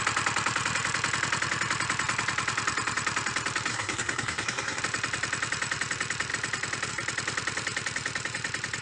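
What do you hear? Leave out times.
Two-wheel tractor (motoculteur) engine running with a rapid, even pulsing as it pulls a plough through the soil. It fades steadily as the machine moves away.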